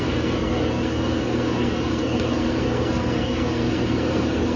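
Steady low background hum, with a couple of very faint ticks about halfway through.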